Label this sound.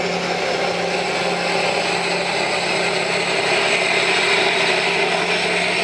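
engine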